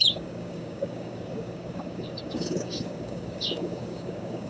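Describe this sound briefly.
Short high-pitched bird chirps.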